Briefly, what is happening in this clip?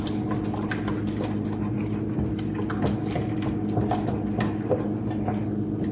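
A wire whisk clicking and scraping faintly and irregularly against a stainless steel pot as custard is whisked on the stove, over a steady low hum.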